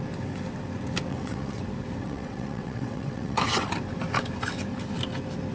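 A deck of Bicycle playing cards being fanned and handled: faint clicks of the cards, with a sharper cluster of clicks about three and a half seconds in.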